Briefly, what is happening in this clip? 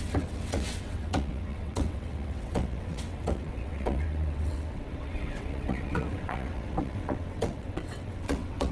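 Cleaver chopping marinated goose on a wooden chopping block.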